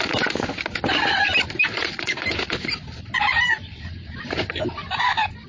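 A broiler chicken flapping and struggling as it is pushed head-first into a cut-open plastic water bottle used as a killing cone, a fast flurry of wingbeats and scuffing for about three seconds. It then gives a few short squawks as it is held head-down for slaughter.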